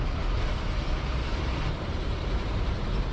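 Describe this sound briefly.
Ashok Leyland bus diesel engine running steadily under load with road noise, heard from inside the driver's cabin.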